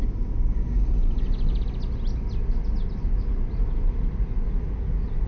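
Car driving along a paved road, heard from inside the cabin: a steady, loud low rumble of engine and road noise.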